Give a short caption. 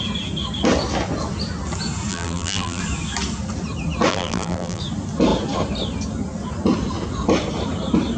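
Green bee-eaters calling.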